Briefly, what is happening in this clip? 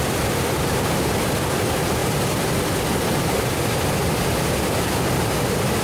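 Millstone River waterfall in heavy winter flow.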